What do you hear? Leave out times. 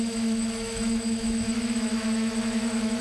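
DJI hexacopter's electric motors and propellers whining steadily, heard close up from the camera mounted on the airframe.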